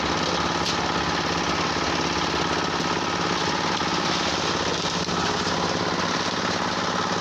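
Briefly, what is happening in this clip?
Engine-driven concrete mixer running steadily under load, a small engine chugging as the drum turns.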